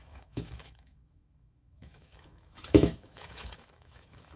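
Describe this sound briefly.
Hand-sewing a journal's paper signatures with needle and thread: intermittent rustles and scrapes of paper and thread being pulled through.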